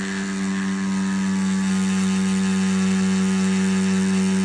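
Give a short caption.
Cartridge tattoo machine with a 5RL needle, set at about 7 volts, buzzing steadily while lining on oiled practice skin.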